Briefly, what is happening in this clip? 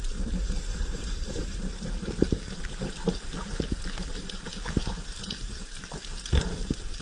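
Underwater sound picked up by a camera in the water: a low rush of moving water with many scattered clicks and knocks.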